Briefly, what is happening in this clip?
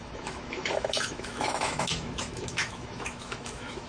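Steamed blue crabs being picked apart by hand: irregular small cracks and clicks of shell breaking and snapping, mixed with wet squishing of crab meat and chewing and lip smacking.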